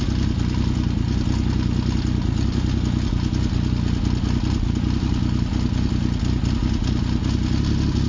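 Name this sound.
engine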